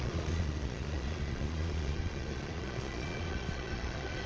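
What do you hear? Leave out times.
Freight train rolling past at speed: a steady rumble of tank cars and covered hoppers on the rails, with a faint high steady whine from the wheels.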